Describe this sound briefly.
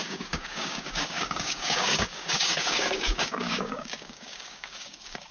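A metal ice poker jabbing and scraping down a slush-filled ice-fishing hole, with irregular knocks, scrapes and crunches of ice and slush as it works loose a fish caught under the ice.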